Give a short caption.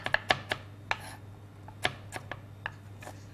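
Kitchen knife chopping fresh garlic cloves and ginger on a wooden chopping board: irregular sharp taps of the blade, bunching into quick runs of strokes in places.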